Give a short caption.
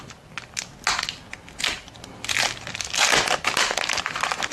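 Foil wrapper of a 1990 Leaf baseball card pack crinkling as it is opened and unfolded by hand.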